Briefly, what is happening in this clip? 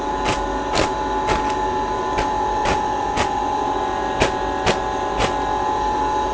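Steady machine hum with two held tones, overlaid by a dozen or so sharp, irregular clicks and crackles of plastic mushroom grow bags being handled and slit open.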